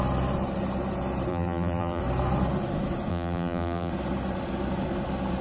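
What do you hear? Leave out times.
Diesel engines of a Mahindra 475 DI tractor and a JCB 3DX backhoe loader running side by side as the tractor works to pull its fully loaded trolley out of loose sand.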